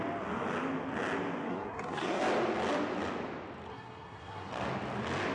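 Grave Digger monster truck's engine revving hard as it drives over dirt mounds. It swells to its loudest about two seconds in, eases off near the middle, then revs up again.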